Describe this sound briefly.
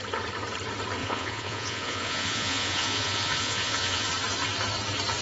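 Semolina golgappa puris frying in very hot oil in an aluminium kadhai.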